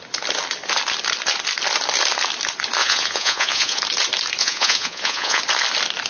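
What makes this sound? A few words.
plastic bag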